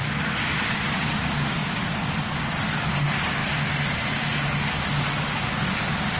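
New Holland CR10.90 combine harvester running steadily while cutting and threshing winter oilseed rape: a low, even engine drone with a broad hiss of machinery over it.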